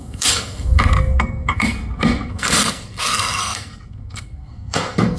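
Impact driver with a 15 mm socket undoing the variator and clutch pulley nuts: short bursts and sharp metallic clicks, with a longer run of about half a second in the middle as a nut spins off.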